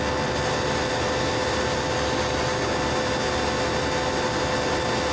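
Steady electrical hum with a faint hiss behind it, holding one level throughout.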